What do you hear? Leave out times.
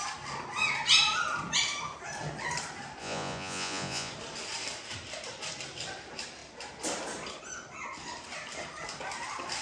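Very young puppies whimpering and yipping in short high-pitched cries.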